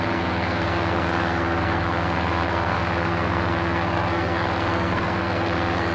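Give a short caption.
Powered paraglider's paramotor engine and propeller running steadily at cruise.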